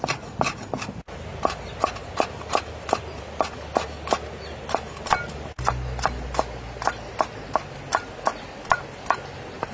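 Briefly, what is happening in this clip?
Cleaver chopping on a wooden cutting board, slicing fresh roots and lemongrass.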